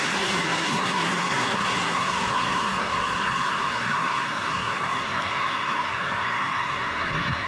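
Passenger train coaches rolling away along the track. The wheel and rail rumble fades steadily, with a steady high whine under it.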